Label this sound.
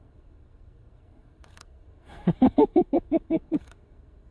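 camera shutter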